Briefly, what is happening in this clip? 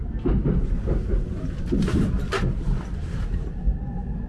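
Electric commuter train on the Tokaido Line rolling over rail joints and points.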